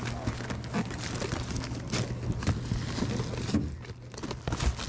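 Plastic-wrapped packages and cardboard boxes rustling, crinkling and knocking as they are shifted around in a shopping cart, with a steady low hum underneath.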